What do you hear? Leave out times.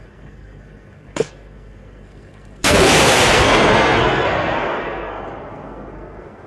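TOW missile launched from a Humvee-mounted M41A7 ITAS launcher.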